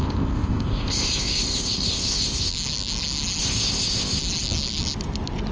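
Redington fly reel ratcheting in a steady high buzz while a hooked fish is being fought. It starts about half a second in and stops abruptly about four seconds later, over a low rumble.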